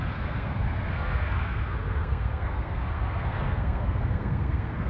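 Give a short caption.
Twin Rolls-Royce BR710 turbofans of a Bombardier Global 6000 business jet at takeoff power on the takeoff roll.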